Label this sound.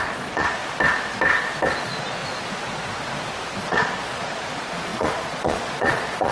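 hammer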